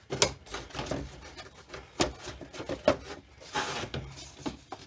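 Plastic air-box lid and air filter frame knocking and scraping as the filter is set into the air cleaner housing of a 2009 Ford Taurus. Scattered sharp clicks and knocks, with a short rustling scrape about four seconds in.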